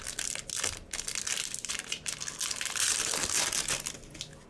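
Foil trading-card pack wrapper crinkling as it is torn open by hand, for about four seconds and loudest just before it stops.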